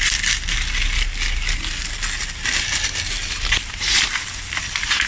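Glossy paper crinkling and rustling in a hand as it grips an eel's skin and peels it down off the hanging eel, with faint soft tearing of the skin coming away. The sound comes in scattered short crackles with a small sharp click near the start.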